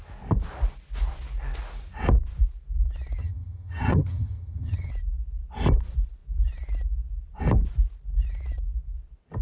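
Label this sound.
thumper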